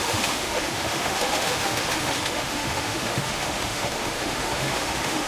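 Shallow mountain river rushing steadily over boulders, with a few light splashes as a bather wades in and lies back in the cold water.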